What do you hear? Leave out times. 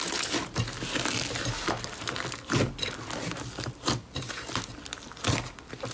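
Hands squishing, kneading and stretching slime, with dense wet crackling and popping.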